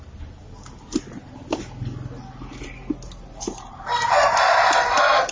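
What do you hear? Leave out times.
A few light clicks and taps of metal as a wire terminal is worked onto a motorcycle battery's positive terminal bolt.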